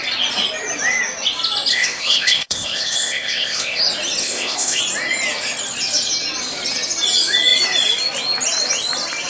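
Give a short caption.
Several orange-headed thrushes singing at once, a dense overlapping mix of rich warbled phrases, whistles and chirps with short arching notes repeated throughout.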